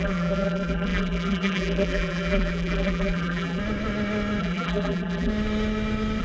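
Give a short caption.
115cc TKM two-stroke kart engine running at full throttle.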